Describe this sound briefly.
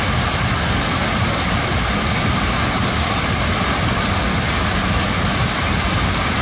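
Water from a tiered fountain cascading over its bowl and stepped tiers into the basin, a steady rushing splash that holds even throughout.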